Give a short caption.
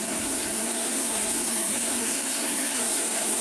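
Pressure washer running with a steady hum and the hiss of its spray jet.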